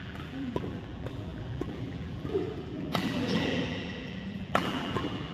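Badminton rally: several sharp cracks of rackets striking a shuttlecock, the hardest about three and four and a half seconds in, with short high squeaks of court shoes on the floor.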